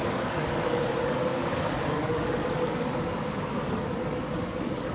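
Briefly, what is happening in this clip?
Virgin Trains InterCity 225 electric train moving past along the platform line.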